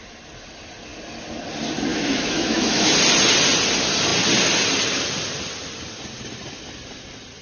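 Electric locomotive hauling a passenger train passing close by: the rumble and rail noise swell to a loud peak about three seconds in as the locomotive goes past, then ease off as the coaches roll by.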